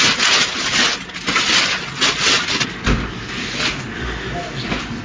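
Clear plastic bag crinkling and rustling as a heavy machine is pulled out of it, with a low thump about two and a half seconds in as it is set down on the desk, then quieter handling.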